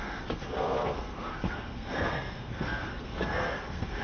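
A person breathing hard and fast close to the microphone while climbing wooden stairs, with a few sharp knocks of footfalls on the wooden treads.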